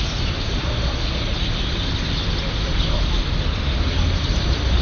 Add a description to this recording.
Traffic sound, in the park, Construction sound, Many sparrows